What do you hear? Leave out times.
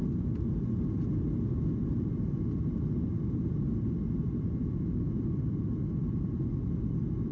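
Boeing 737-800's CFM56-7B jet engines heard from inside the cabin, spooling up toward takeoff thrust.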